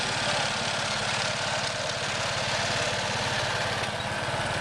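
Small vintage crawler tractor's engine running steadily as it drives past towing a plough, with a fast, even firing beat.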